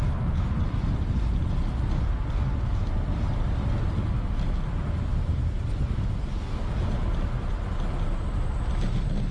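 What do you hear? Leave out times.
Street traffic heard from a moving bicycle.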